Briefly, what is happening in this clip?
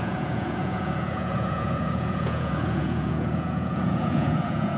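Wheat thresher running steadily as wheat is fed in, a dense, even mechanical drone with a faint steady whine.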